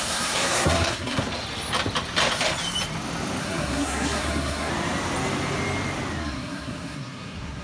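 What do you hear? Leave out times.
Automated side-loader garbage truck at work.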